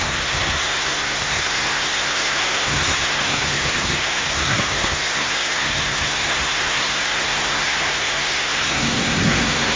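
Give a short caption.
Torrential rain from a cloudburst pouring down in a dense, steady hiss.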